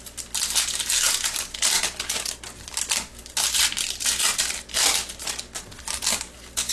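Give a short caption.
Foil trading-card pack wrappers crinkling and tearing as packs are opened by gloved hands, with cards slid out and handled.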